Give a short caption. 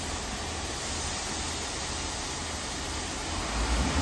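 Steady rushing noise.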